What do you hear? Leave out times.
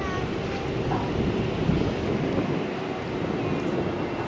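Airbus A350-941 on final approach, its Rolls-Royce Trent XWB turbofans a steady distant rumble as it comes toward the camera, with wind gusting on the microphone.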